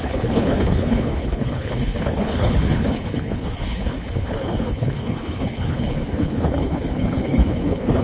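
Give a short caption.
Jet engines of a Qatar Airways Airbus A350-1000, Rolls-Royce Trent XWB turbofans, giving a steady, rough rumble with no clear rise or fall.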